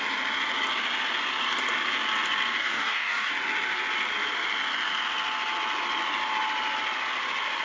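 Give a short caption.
Model train locomotive's small electric motor and gears running, with its wheels rolling on the rails. The steady mechanical whir has a whine that slowly rises and falls in pitch.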